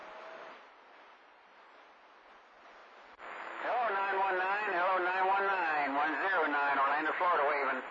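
CB radio receiver hissing with band static on channel 28. About three seconds in, a distant skip signal comes up and a distorted, wavering voice comes through, too garbled to make out, until the end.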